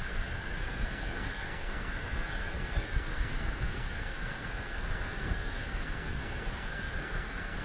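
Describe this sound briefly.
A moving vehicle heard during a ride: a steady engine and road drone with a constant high hum, overlaid by heavy wind rumble buffeting the microphone.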